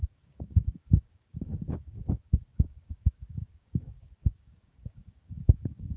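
A dog chewing on a raw kangaroo spine bone: irregular, dull, low crunches and gnawing clicks, a few a second.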